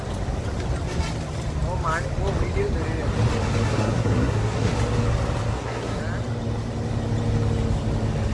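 Coach engine and road noise heard from inside the passenger cabin at highway speed, a steady low drone. About three seconds in, the engine note rises and holds steadier and louder, as under harder pull.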